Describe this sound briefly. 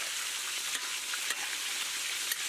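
A whole fish goes into hot oil in a wok and deep-fries with a loud, steady sizzle.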